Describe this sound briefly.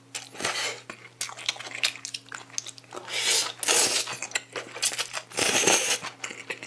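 Noodles slurped loudly in several bursts.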